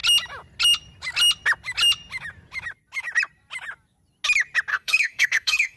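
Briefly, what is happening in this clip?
Grey francolin calling.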